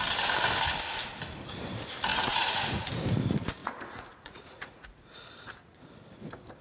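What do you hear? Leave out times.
Two short bursts of rapid metallic ratcheting.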